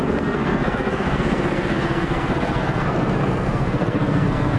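Large military helicopters flying overhead: a steady, rapid, even beating of the rotors over a continuous engine drone.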